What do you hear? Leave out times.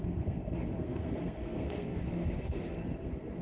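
CPTM Series 9500 electric train standing at the platform, its equipment running with a steady low hum and rumble.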